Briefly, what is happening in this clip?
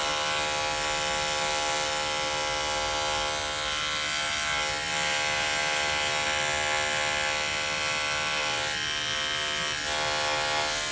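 Electric dog grooming clippers running with a steady buzzing hum as they trim the hair between a dog's paw pads.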